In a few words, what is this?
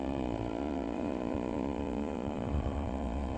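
warning siren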